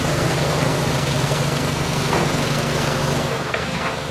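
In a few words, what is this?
excavator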